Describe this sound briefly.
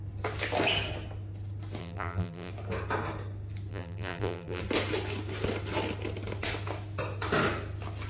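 Phone retail box and its cardboard and paper packaging being handled and opened: irregular rustling, crinkling and light taps.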